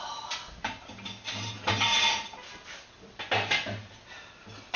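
Metal clanking and rattling from a small drum-type concrete mixer and its metal stands as the mixer is lifted off the stands: a clatter at the start, then several separate knocks that ring briefly.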